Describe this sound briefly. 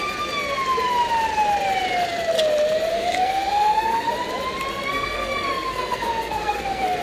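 Emergency vehicle siren wailing.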